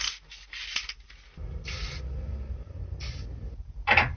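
Tool handling: two light clicks in the first second, then two short scraping hisses, as a cordless drill with a step drill bit is fitted and set against a steel bracket. The drill is not yet running.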